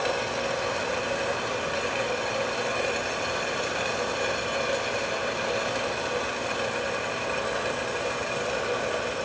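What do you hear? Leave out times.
Metal-cutting bandsaw, a red horizontal/vertical saw used upright, starting up and running steadily as its blade cuts through aluminum plate.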